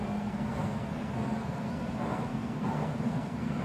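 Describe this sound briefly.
Interior running noise of a Toei Oedo Line 12-000 series linear-motor subway car in a tunnel.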